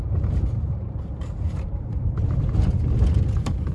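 Road and engine noise heard inside a moving car's cabin: a steady low rumble, with a few light clicks and rustles in the second half.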